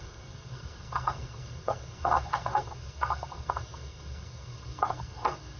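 Irregular light clicks and ticks of a Honda CB300R's drive chain being moved by hand to check its slack, with two sharper clicks near the end.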